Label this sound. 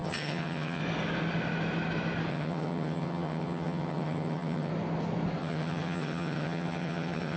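robot arm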